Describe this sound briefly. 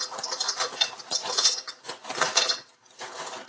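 Cheddar fish-shaped crackers pouring from their bag into a measuring cup: a long, dense patter of small crackers with bag rustle.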